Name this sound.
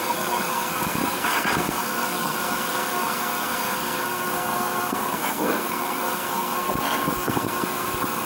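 davit motor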